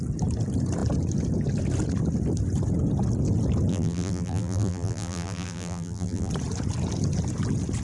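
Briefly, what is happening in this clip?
Wind buffeting the microphone in low, gusting rumbles over choppy sea water, with faint small splashes and ticks.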